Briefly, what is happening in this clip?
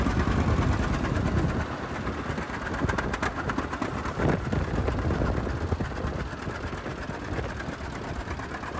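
John Deere AR tractor's two-cylinder engine running as the tractor is driven slowly around.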